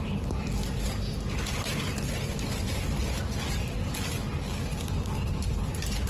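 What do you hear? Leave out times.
Light, scattered clicks and taps of small plastic toy pieces and packaging being handled, over a faint steady low background hum.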